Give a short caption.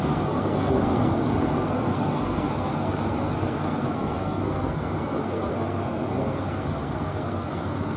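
A wooden fishing boat's engine running steadily as the boat comes in through the surf, over the continuous wash of breaking waves.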